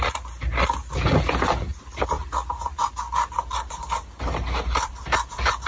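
Scissors cutting waterslide decal paper, faint irregular snips and paper rustles.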